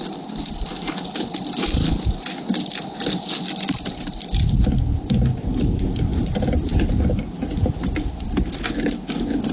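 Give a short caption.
Small seed-eating birds (house finches, house sparrows, dark-eyed juncos) pecking and rummaging through mixed sunflower seed and cracked corn on a wooden platform feeder close to the microphone. The result is an irregular patter of seed clicks and rattles, with low thuds as birds hop and land on the tray.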